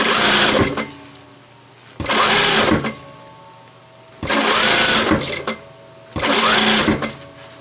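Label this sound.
sewing machine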